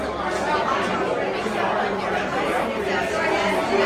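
Many people talking at once in a crowded room: a steady hubbub of overlapping conversation in which no single voice stands out.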